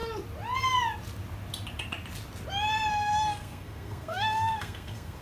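Hungry domestic cats meowing to be fed: the tail of one meow, then three more, each rising then falling in pitch, the middle one the longest.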